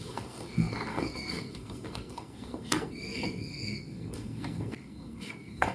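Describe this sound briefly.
Soft handling of a paperboard takeaway food box: a few light taps and paper rustles as its lid is opened and folded back.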